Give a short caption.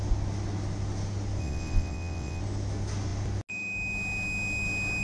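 Steady low machine hum with two short knocks.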